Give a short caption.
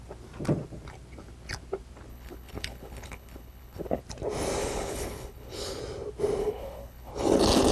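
A person chewing and slurping glass noodles and braised pork, close to the microphone.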